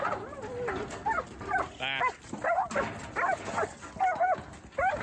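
Working sheepdog barking repeatedly, a string of short sharp barks every half second or so, as it works sheep along a narrow race to push them forward.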